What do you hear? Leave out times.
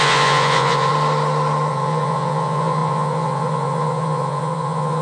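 CNC milling machine spindle running a small Iscar EFSI solid-carbide endmill slot-milling a workpiece.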